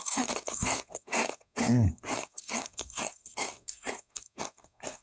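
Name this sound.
chip chewing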